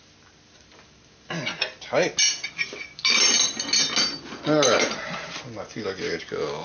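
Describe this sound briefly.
Steel tools and parts knocking and clinking against a steel angle plate and milling machine table while the plate is re-clamped.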